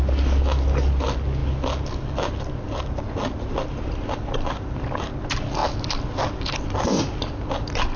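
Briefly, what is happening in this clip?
A person eating crunchy raw vegetables and salad, close to the microphone: repeated bites and crunching with mouth clicks, a few louder crunches along the way.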